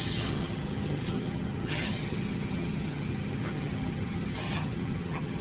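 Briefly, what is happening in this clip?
Pulp tableware forming machine running with a steady drone, with about five short hisses.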